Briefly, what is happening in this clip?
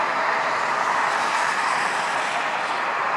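Steady jet engine noise of a Boeing 747 landing and rolling along the runway.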